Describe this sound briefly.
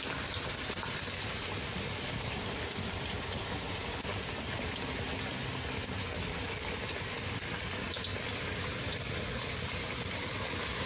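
Breaded chicken tenders deep-frying in a pan of hot oil: a steady sizzle with scattered small crackles and pops.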